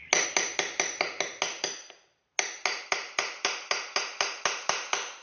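Hammer tapping a metal seal-driver tool to drive a new dust seal into a motorcycle wheel hub: two runs of quick metallic taps, about five a second, with a short break between them, and one last tap near the end.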